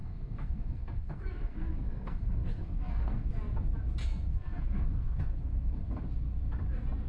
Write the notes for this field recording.
from Taichung Station to Wuri Station, Zoom H4n+ Soundman OKM II